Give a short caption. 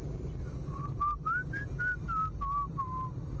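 Steady low road and engine rumble inside a moving car.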